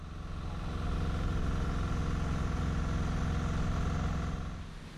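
A small engine running steadily at an even speed, fading out near the end.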